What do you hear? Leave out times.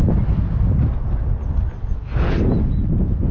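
Wind buffeting a helmet-mounted microphone in a steady low rumble, with a few faint distant voices now and then.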